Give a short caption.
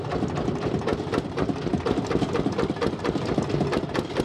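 1940 Ruston & Hornsby narrow gauge diesel locomotive's engine running as the loco moves along the track, with a rapid, even beat.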